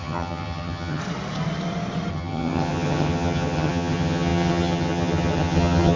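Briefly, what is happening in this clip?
JCB 3DX backhoe loader's diesel engine idling steadily.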